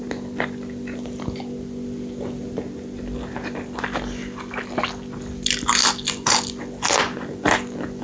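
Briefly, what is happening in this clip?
Close-up eating sounds: chewing with irregular crunches and mouth clicks as crispy french fries are bitten and chewed.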